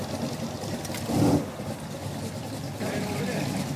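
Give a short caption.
Car engines running.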